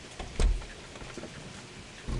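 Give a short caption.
Rain falling steadily.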